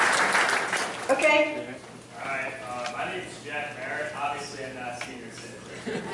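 Audience applauding, dying away about one and a half seconds in, followed by faint, indistinct talk in the hall.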